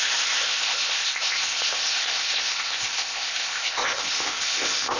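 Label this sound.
frying food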